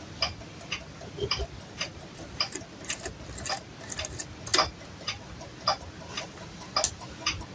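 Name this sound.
clock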